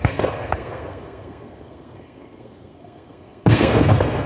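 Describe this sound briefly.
Aerial firework shells bursting. It opens with the fading echo of an earlier burst.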